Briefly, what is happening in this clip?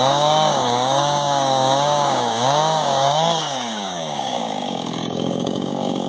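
Chainsaw on an Alaska chainsaw mill ripping lengthwise through a log.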